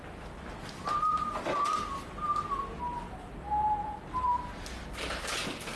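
A person whistling a short tune of about six held notes that step mostly downward, with light clatter from brushes and paint tubes being handled in a toolbox, loudest near the end.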